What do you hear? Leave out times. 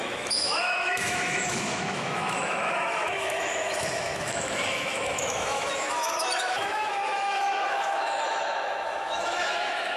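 Futsal being played in a large sports hall: the ball being kicked and bouncing on the court, with players' shouts and calls echoing around the hall.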